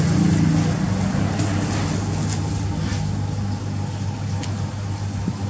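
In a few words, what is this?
mechanical hum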